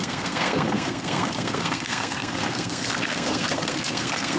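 Water splashing and dripping as a fishing net is hauled aboard a small boat and fish are shaken out of it. Scattered knocks and slaps sound over a steady low motor hum.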